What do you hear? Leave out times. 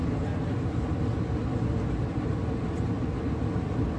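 A steady low rushing hum, with no distinct knocks or scrapes standing out.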